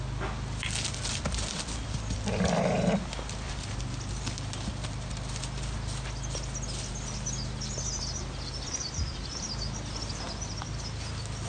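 A Poll Dorset sheep bleats once, a short call about two seconds in, over a low steady hum.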